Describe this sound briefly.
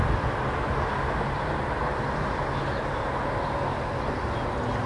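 Steady low outdoor rumble with a hiss above it and no distinct single event.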